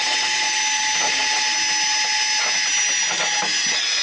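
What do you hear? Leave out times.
Electric heat gun blowing hot air steadily, a fan hiss with a high whistle.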